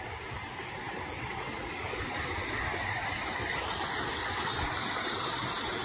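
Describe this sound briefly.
Small waterfall splashing down a rock face into a shallow pool.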